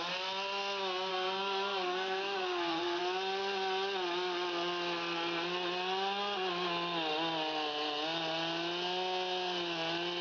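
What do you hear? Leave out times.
Chainsaw cutting through a thick ash trunk.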